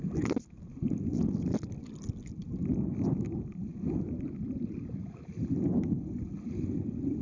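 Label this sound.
underwater water noise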